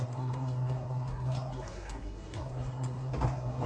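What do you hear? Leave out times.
Old dachshund eating soft, wet home-made food from a ceramic bowl: irregular wet lapping and chewing.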